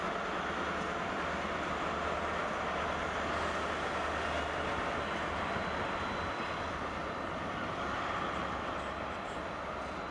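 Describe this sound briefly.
First Great Western HST (InterCity 125) power car 43190 moving past, its MTU diesel engine running with a steady low hum over the rumble of the train.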